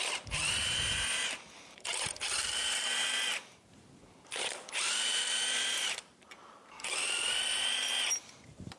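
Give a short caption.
Cordless power driver spinning out bolts on a Yamaha F225 outboard's cylinder head, one after another in the loosening sequence.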